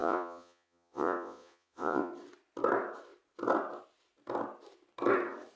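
Scissors snipping through folded brown paper: a steady run of about eight cuts, roughly one a second.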